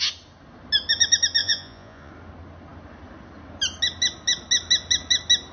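Hair-crested drongo calling: two loud harsh notes at the start, then a quick run of about eight clear ringing notes about a second in, and a longer run of about fourteen, around seven a second, from nearly four seconds in.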